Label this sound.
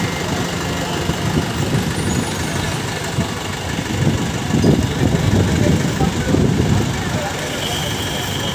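traffic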